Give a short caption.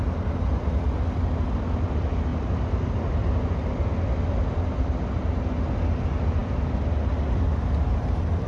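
Mercedes-AMG C43's twin-turbo V6 idling steadily, heard from inside the cabin as an even low hum.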